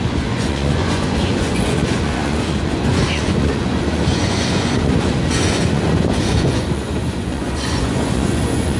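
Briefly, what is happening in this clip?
Freight train of covered hopper cars rolling steadily past: a continuous low rumble of the wheels on the rails, with repeated clicks as the wheels pass over rail joints.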